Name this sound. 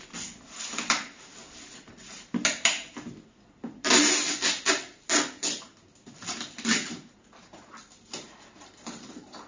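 packing tape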